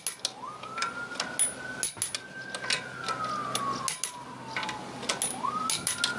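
Torque wrench ratcheting in quick irregular metallic clicks as a car's wheel nuts are tightened to 110 Nm. An emergency-vehicle siren wails in the background, rising quickly and then falling slowly, twice.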